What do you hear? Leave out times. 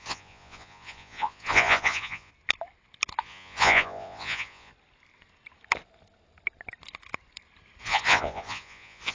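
Muffled water sloshing and gurgling around a GoPro camera held just under the surface.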